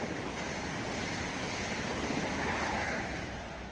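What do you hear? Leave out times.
A GWR High Speed Train (InterCity 125) with Class 43 power cars passing through the station at speed.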